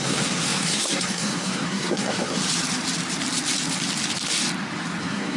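Plastic poly mailer and bubble-wrap pouch crinkling and rustling as they are pulled apart and handled, with a sharp crackle about half a second in and a longer rustle around three and a half seconds in.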